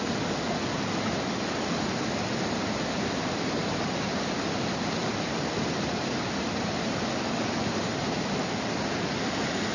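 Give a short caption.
Small mountain stream cascading over rocks.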